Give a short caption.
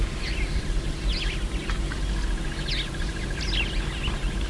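Many small birds chirping and calling in quick, short notes, over a faint steady low hum.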